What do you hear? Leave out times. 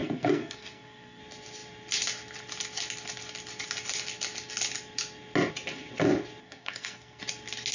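Foil booster pack wrapper of Magic: The Gathering cards crinkling as it is handled and opened by hand, in irregular bursts with quieter gaps between them.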